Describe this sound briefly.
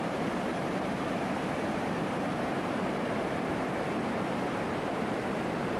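Steady outdoor rushing noise, even in level throughout, with no distinct events.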